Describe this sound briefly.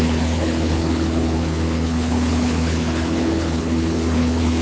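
Motorboat engine running loud and steady at a constant speed.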